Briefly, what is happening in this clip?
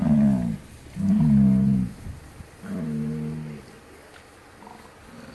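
American bison bellowing.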